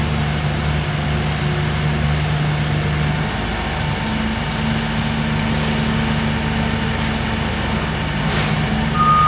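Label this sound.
excavator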